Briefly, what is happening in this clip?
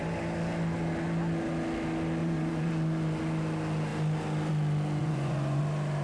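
Diesel pickup engine held at high, steady revs under full load while pulling a sled, its pitch staying level.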